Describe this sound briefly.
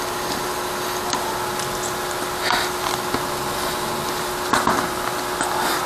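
Scattered sharp plastic clicks and knocks, about a dozen.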